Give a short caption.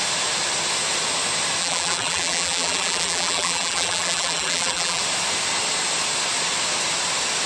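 Wall-mounted Milwaukee core drill running steadily under load as it cores into the wall, a constant loud whir with no change in pitch.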